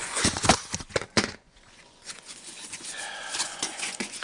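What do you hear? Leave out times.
A cardboard parcel being cut open and unpacked: a knife slitting the packing tape.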